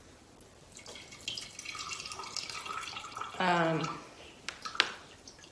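Water squeezed from a sponge trickling and dripping into a glass of water, faint, for a couple of seconds, then a single sharp tick.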